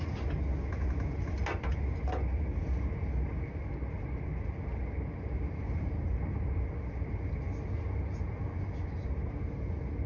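Steady low rumble of a motor vehicle engine, with two sharp clicks about one and a half and two seconds in.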